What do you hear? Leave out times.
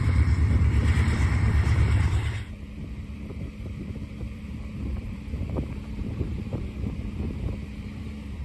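Several Union Pacific diesel-electric locomotives passing close by: a loud, deep engine drone with rapid clattering.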